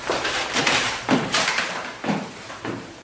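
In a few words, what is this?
knocks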